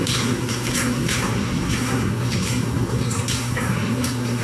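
Chewing and wet mouth sounds of people eating fried chicken and Doritos with dip: irregular small clicks and crunches.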